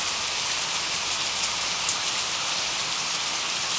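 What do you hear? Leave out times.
Steady rain sound: an even hiss with scattered drop ticks, used as the masking track of a subliminal recording.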